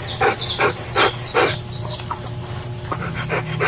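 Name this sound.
dog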